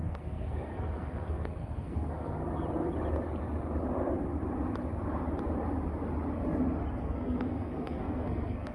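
Jet engines of an Airbus A350 on landing approach as it passes overhead: a steady low rumble.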